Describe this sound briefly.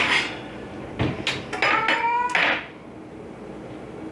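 Domestic cat meowing several times, drawn-out calls that bend up and down in pitch.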